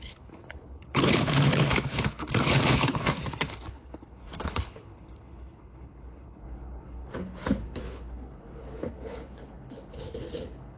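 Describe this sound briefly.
Air fryer basket being handled while dumplings are loaded.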